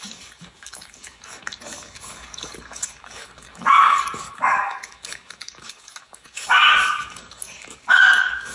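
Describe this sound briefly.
A small dog barking.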